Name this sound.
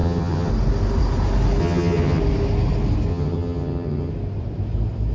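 train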